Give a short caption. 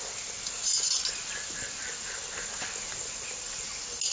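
Poori frying in hot oil in a metal karahi: a faint, steady sizzle.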